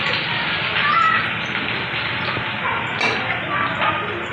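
A metal ladle stirring egg curry in a kadai over a steady simmering hiss, with one sharp clink of metal on the pan about three seconds in. A brief faint high-pitched call sounds about a second in.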